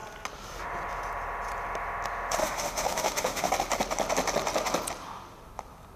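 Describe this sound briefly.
Thin clear plastic crackling and clicking in rapid runs, in several bursts, as a plastic cup's dome lid is worked off and a plastic sauce pouch is handled.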